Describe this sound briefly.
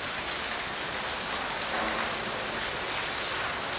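Heavy hail mixed with rain pelting stone paving and a wet street, a dense, steady noise that swells slightly now and then.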